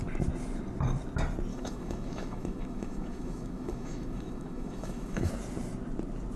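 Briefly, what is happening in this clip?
Close mouth sounds of someone chewing fried Cornish hen, with a few sharp crisp crunches of the fried skin.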